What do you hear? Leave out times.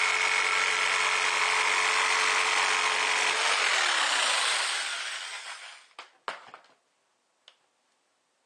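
Electric jigsaw cutting across a wooden 2x2.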